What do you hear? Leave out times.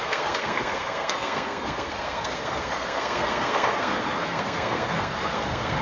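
Heavy downpour mixed with hail: a dense, steady rush of rain with the fine patter of hailstones striking hard surfaces.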